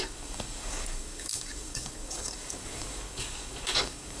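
Plastic LEGO pieces clicking as they are handled and pressed into place: one sharp click about one and a half seconds in, and fainter ones about half a second later and near the end.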